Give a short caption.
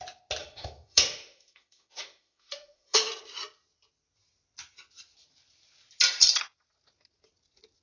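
A screwdriver and metal switch parts clicking and clattering as a wall light switch's cover plate is unscrewed and taken off and the switch is unscrewed from its box.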